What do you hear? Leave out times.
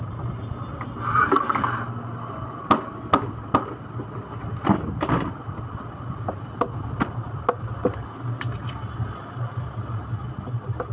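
Hard plastic parts of a toy ride-on car clicking and knocking as they are handled and pressed together while its wheels and axle caps are fitted.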